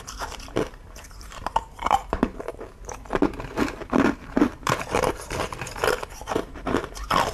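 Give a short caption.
A person biting and chewing hard ice cubes.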